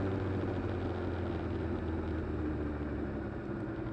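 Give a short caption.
Road vehicle's engine under throttle, its pitch climbing and sagging as it pulls.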